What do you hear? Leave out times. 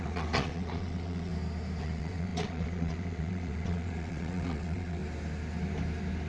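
Tata Hitachi Zaxis 220 excavator's diesel engine running steadily as it works.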